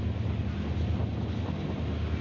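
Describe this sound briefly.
A Canadian National diesel freight train, led by a GE ES44AC, sounds its horn at the grade crossing.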